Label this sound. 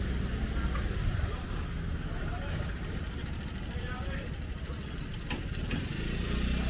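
motorbike traffic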